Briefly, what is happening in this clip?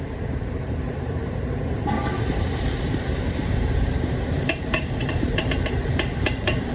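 Diced onions and green peppers sizzling in a stainless steel pot.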